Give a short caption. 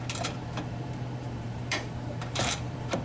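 3/8-inch hand ratchet clicking in short, uneven strokes as a suspension bolt is snugged down by hand, over a steady low hum.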